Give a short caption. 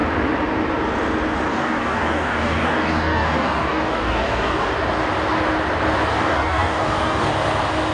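Jet engines of a Boeing 787-9 airliner taxiing past at low power: a steady, loud rushing noise with a faint low hum.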